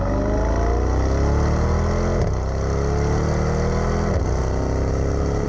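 Mercedes-AMG GT 63 4-Door's 4-litre twin-turbo V8 accelerating with its exhaust valves open in Sport Plus, heard close to the exhaust tip. The note rises, drops at an upshift a little before halfway, rises again, drops at a second upshift about three-quarters of the way in, then climbs once more.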